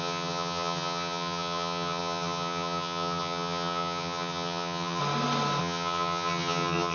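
Tronxy X5SA 3D printer powered up: a steady electrical hum with several faint steady tones. Near the end come two short whines that rise and fall in pitch, as a stepper motor makes brief moves.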